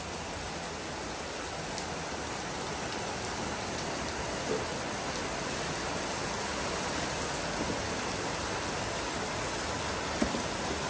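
Steady hiss like falling rain, with a few faint clicks as a box cutter slits the packing tape on a cardboard box.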